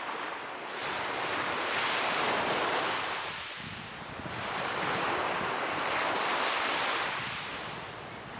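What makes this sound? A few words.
sea waves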